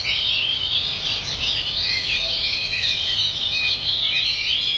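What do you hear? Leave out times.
Caged oriental magpie-robins (kacer) singing continuously, a dense overlapping tangle of quick chirps and whistles from several birds at once.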